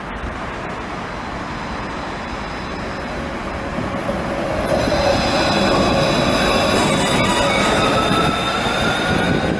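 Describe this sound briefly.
Electric city trams passing on street track: wheels rumbling on the rails with a steady high-pitched squeal and whine, louder during two close passes.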